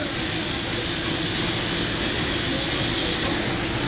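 Steady running noise of stone-cutting workshop machinery: an even low hum with a hiss above it.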